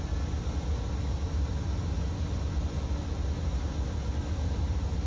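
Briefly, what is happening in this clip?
Amtrak GE P42DC diesel locomotives idling: a steady low engine rumble with a faint steady whine above it.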